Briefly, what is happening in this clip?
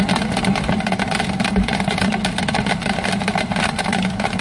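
Rain pattering close to the microphone, a steady run of irregular small ticks over a constant noisy rumble.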